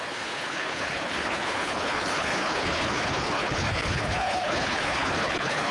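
Wind rushing and buffeting the microphone over open water, growing steadily louder, with low rumbling gusts about four seconds in. A faint short call rises and falls near the same moment.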